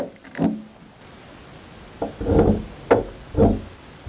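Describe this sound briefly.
An irregular series of about a dozen sharp knocks and thumps, some in quick clusters.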